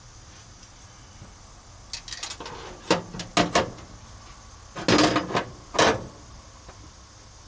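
A few sharp knocks and clatters, bunched about two to four seconds in, then two louder bangs around five and six seconds.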